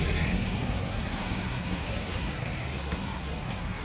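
Steady road-traffic noise at a street intersection, with a continuous low vehicle rumble.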